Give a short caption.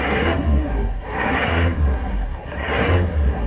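Ford Transit truck's engine running.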